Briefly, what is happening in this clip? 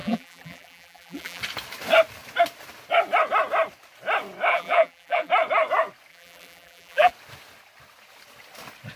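Hunting dogs barking and yelping in flurries at a cornered wild pig.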